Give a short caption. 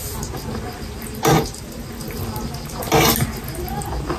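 Metal cutlery clinking and scraping against steel plates during eating.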